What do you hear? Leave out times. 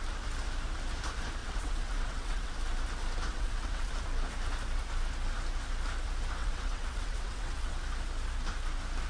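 Steady rain falling on a tin roof: a dense patter with many sharp individual drop hits.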